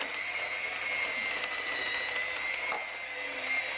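Electric hand mixer running steadily, its motor whining at a constant pitch as the beaters work cookie dough of butter, sugar and flour in a glass bowl, with a couple of faint knocks.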